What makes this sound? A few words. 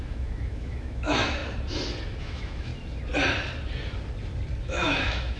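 breathing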